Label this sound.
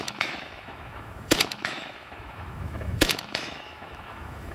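rifle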